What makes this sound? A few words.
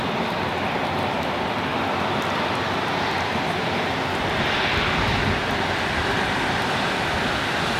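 jet engine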